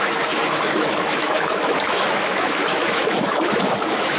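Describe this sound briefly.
Small waves lapping and trickling at the water's edge: a steady rippling wash.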